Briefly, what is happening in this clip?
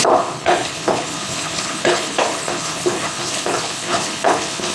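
Wooden spatula stirring chopped onions with salt in oil in a nonstick frying pan.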